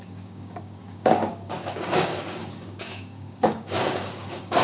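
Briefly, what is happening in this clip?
Bar-work clatter.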